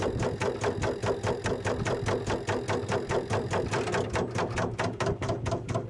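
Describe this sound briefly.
Hand-cranked honey extractor spinning, its mechanism clicking rapidly and evenly as the crank is turned. The centrifuge is flinging honey out of the uncapped frames onto the drum wall.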